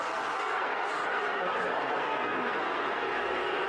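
Stadium crowd cheering steadily after a touchdown.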